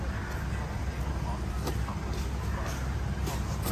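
A knife cutting into and prying apart a durian's thick spiky husk, with a few sharp clicks and taps of the blade about two seconds in and near the end, over a steady low rumble.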